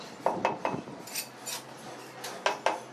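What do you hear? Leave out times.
Ceramic wall tiles clinking as they are tapped and worked with a trowel while being set in mortar.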